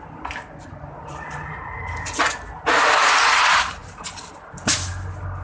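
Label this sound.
broom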